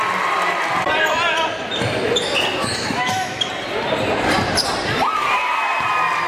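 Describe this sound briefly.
Basketball bouncing on a hardwood gym court during live play, with many short knocks over a steady din of crowd voices and shouts echoing around the gym.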